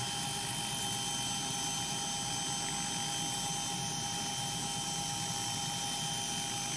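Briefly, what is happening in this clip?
Small helicopter running on the ground, its engine and rotor making a steady drone with a constant high whine.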